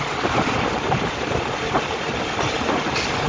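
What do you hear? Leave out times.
Wind buffeting the microphone while riding along a street, with road and traffic noise underneath.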